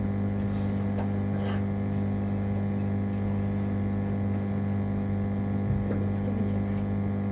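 Steady electrical mains hum, a low buzz with a stack of overtones, with a few faint clicks.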